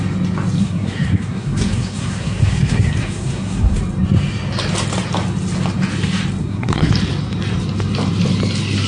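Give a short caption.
Wet hands rolling and patting a soft mixture of minced pork and soaked bread into meatballs: faint squishing and patting, with a few sharp clicks, over a steady low hum.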